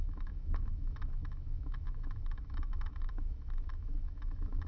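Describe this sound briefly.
Suzuki Jimny driving on a rough dirt road: a steady low rumble with frequent small rattles and knocks from the bumpy surface.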